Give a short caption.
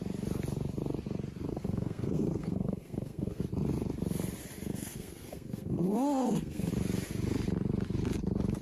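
A tabby cat purring steadily close to the microphone.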